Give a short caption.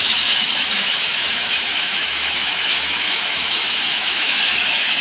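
Motorised toy cargo train running around a plastic track: a steady whirring and rattling of its small motor, gears and wheels, swelling and fading a little as it circles.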